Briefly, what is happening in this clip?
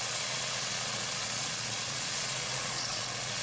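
Grillo Climber 9.22 ride-on mower's 22 hp engine running steadily while the mower cuts tall, dry grass on a slope.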